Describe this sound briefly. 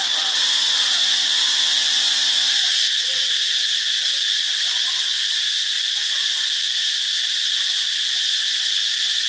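Cicadas singing: a loud, steady, unbroken high-pitched buzz.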